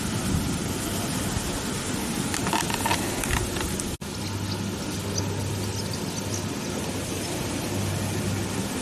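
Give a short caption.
A hedgehog rustling and chewing in grass.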